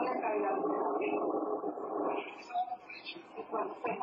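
Speech only: a voice talking in a small room.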